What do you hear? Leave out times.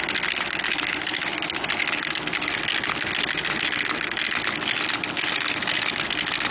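Hand-cranked Lego single-cylinder engine model running: a fast, continuous clicking and clattering of plastic gears, crank and piston.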